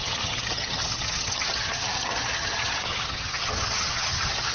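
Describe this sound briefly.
Kangkong (water spinach) leaves sizzling faintly in a little hot oil in a frying pan as they wilt, with a few light ticks.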